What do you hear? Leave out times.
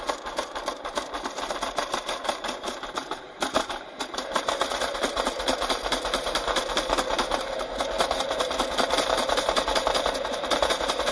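Summer bobsleigh sled rolling down a stainless-steel trough track, its wheels giving a fast continuous rattle that grows louder as the sled gathers speed.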